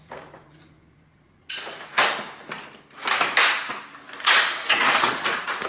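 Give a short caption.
Diggs Revol dog crate, a plastic-framed wire-mesh crate, being unfolded and set up.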